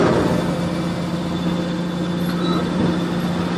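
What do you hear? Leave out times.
Steady drone of heavy lifting machinery running while a hydraulic grab handles a concrete tetrapod.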